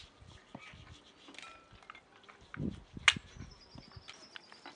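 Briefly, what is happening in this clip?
Water pouring over a fish as it is scrubbed with a plastic brush.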